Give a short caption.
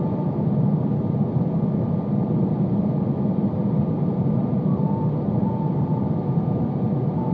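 Steady cabin noise inside an Airbus A320 on approach with flaps extended: the deep, even hum of the engines and the rush of air over the airframe.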